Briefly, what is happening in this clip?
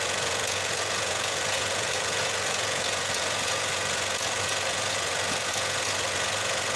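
Vintage film-reel crackle effect.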